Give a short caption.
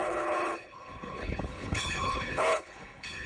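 Strasburg Rail Road No. 90, a 2-10-0 steam locomotive, running with its wheels and rods clattering.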